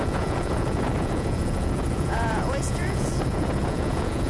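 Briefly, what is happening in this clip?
Steady helicopter cabin noise: the rotor and engine drone running evenly throughout, heard from inside the aircraft during low-level flight.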